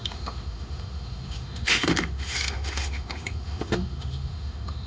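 Scattered metal clicks and clinks of a folding hex-key multi-tool and a small wrench working the fender-bracket bolts on a bicycle fork, with one louder clatter about two seconds in.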